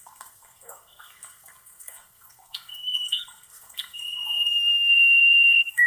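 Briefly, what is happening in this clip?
Common iora (sirtu/cipoh) singing.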